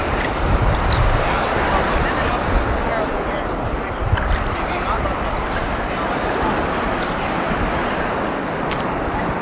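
Sea water sloshing and lapping right at a camera held at the surface, with small splashes ticking and wind rumbling on the microphone.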